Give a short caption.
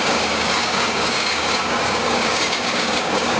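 Bandit hand-fed wood chipper running, its engine and cutter giving a loud, steady noise.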